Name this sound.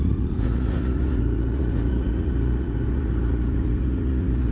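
motorcycle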